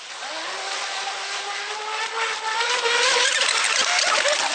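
Brushless electric motor of an RC racing catamaran whining as it runs across choppy water. Its pitch rises steadily and it grows louder over about three seconds, then the whine wavers near the end as the hull skips over the waves, with a hiss of spray underneath.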